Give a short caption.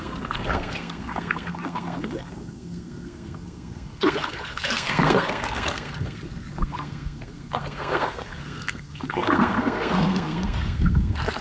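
Kayak paddling: a double-bladed paddle dipping and pulling through pond water in irregular strokes, with splashes and drips.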